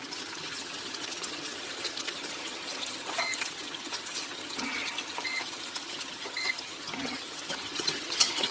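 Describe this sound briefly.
Meatballs sizzling as they sear in olive oil in the hot stainless steel pot of an electric pressure cooker on its sauté heat. Now and then a plastic spoon clicks and scrapes against the pot as they are stirred and turned.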